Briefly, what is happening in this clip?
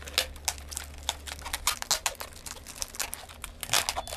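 Brown plastic packing tape pulled off its roll in short rasping rips and wound around a bundle of bubble wrap, the plastic wrap crinkling and crackling under the hands.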